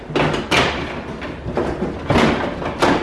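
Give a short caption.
Plastic front bumper cover and grille of a 2017 Chevy Colorado being pushed home by hand, giving several sharp knocks and snaps at irregular intervals as the clips seat.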